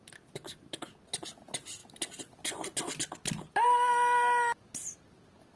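Mouth clicks, made by a person imitating a horse's hoofbeats: a run of irregular clip-clop clicks for about three seconds. Then a held vocal note of about a second.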